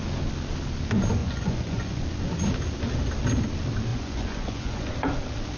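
Light clicks and handling taps as a spiral compact fluorescent bulb is handled and fitted into a table lamp's socket, with a sharper click about five seconds in, over a steady low room noise.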